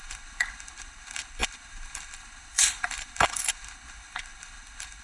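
Toenail clippers snipping through a wooden candle wick made of two strips glued together with wax: one sharp snap about two and a half seconds in, with a few small clicks before and after it.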